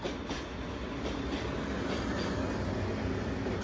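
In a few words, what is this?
freight train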